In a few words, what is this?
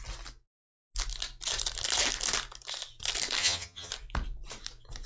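foil wrapper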